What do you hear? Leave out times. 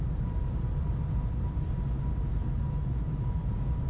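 Cabin noise of the Shanghai Maglev train cruising at about 300 km/h: a steady, loud rumble, with a faint thin whine held through it.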